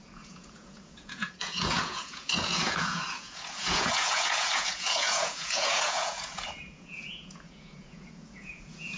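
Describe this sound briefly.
Wooden spoon stirring and scraping brown sugar and liquor around a small metal tin to make a glaze, in repeated bouts with short pauses between them.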